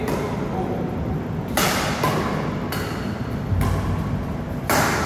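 Badminton rally: rackets striking the shuttlecock about six times at uneven intervals, some hits coming in quick pairs, with a heavy thud of a footfall on the court near the middle.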